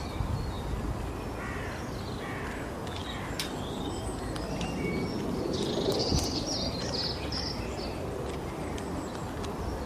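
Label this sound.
birds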